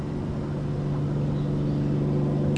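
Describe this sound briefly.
A steady, low mechanical hum that slowly grows louder.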